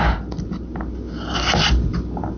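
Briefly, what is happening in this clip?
Victorinox 8-inch chef's knife chopping carrot sticks on a wooden cutting board.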